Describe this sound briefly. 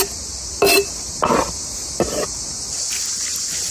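Knife dicing tomatoes on a wooden cutting board: sharp knocks of the blade on the board.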